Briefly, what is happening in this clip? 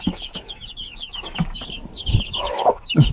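Small chicks peeping continuously in quick high chirps, with a mother hen clucking among them and scattered light taps.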